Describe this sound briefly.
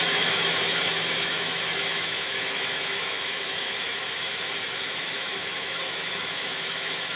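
Magic Bullet blender motor running continuously, re-blending a thick homemade hair mask to work out clumps.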